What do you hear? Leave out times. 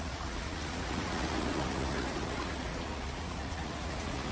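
Steady heavy rain: an even, unbroken hiss of rainfall with no single drops or thunder standing out.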